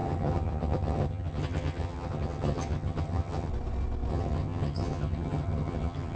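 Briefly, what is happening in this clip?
Interior of a LiAZ 5292.60 city bus under way: its rear-mounted diesel engine and drivetrain running with a steady low rumble and a whine.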